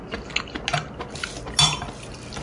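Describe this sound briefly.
Close-up eating sounds: noodles and cold soup being chewed, with chopsticks and a spoon clicking against a stainless steel pot and bowl.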